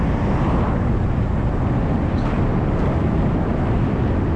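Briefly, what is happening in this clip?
City bus driving along a road: a steady low rumble of engine and tyre noise.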